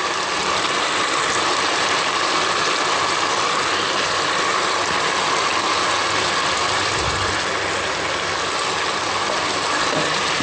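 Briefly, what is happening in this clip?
Tomato and ginger-garlic masala frying in oil in a pan, a steady sizzle.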